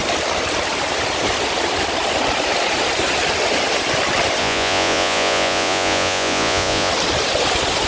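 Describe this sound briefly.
Clear mountain river rushing and splashing over rocks and boulders in shallow rapids.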